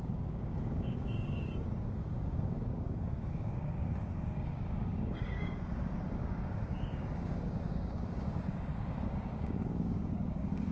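Royal Enfield Meteor 350's single-cylinder engine running steadily while riding, under a constant low rush of road and wind noise.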